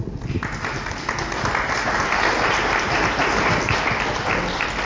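Audience applauding: many hands clapping, starting about half a second in and going on steadily.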